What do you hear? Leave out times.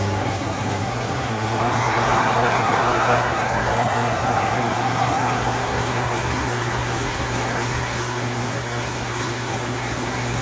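Freight train of tank cars and boxcars rolling across a steel truss bridge: a continuous rumble of wheels on rail that swells and eases a few times as the cars pass.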